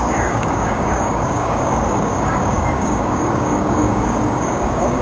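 Crickets chirping in a steady, high, evenly pulsing trill, over a constant low background rumble.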